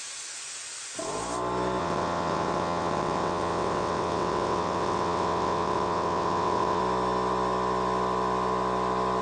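A brief loud hiss of air, then a Stanley 6-litre air compressor's motor and pump start and run steadily while charging the tank. It is loud, about 90 decibels at a metre.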